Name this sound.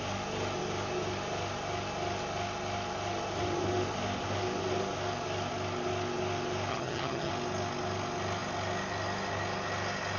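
vacuum pump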